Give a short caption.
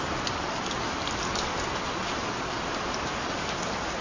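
Gentle, steady rain: an even hiss of falling rain with frequent sharp ticks of individual drops.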